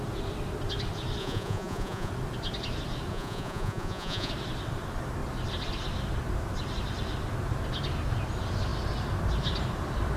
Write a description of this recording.
Sunny morning of February 2020. 3rd Floor. Living room. Berlinale period of time. Recorded on Zoom H5 built-in X/Y stereo microphone.